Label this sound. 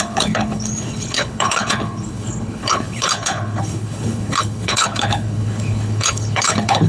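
lug nuts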